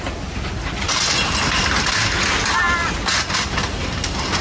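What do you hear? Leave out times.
Boat engine running with a steady low rumble.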